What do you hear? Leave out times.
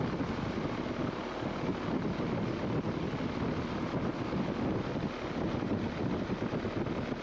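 Outdoor air-conditioner condenser unit running: a steady rush of air from its fan blowing up through the top grille past the microphone, with the compressor running under it.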